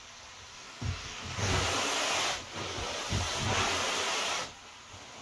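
Wind gusting: a rushing noise with irregular low buffeting on the microphone, rising about a second in and coming in two long surges before dropping off near the end.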